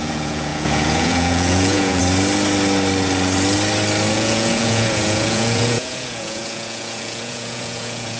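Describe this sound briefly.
Longtail boat engine running, its pitch rising and falling.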